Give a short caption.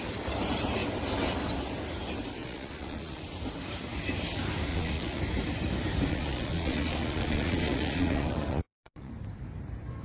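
KTX high-speed train passing close by on its articulated bogies, a steady loud rushing rail noise.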